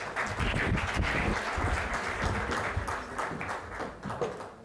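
Audience applauding, dying away near the end. A few low thumps sound about half a second in.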